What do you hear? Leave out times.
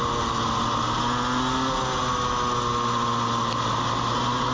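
Two-stroke TaG racing kart engine at race speed, heard onboard.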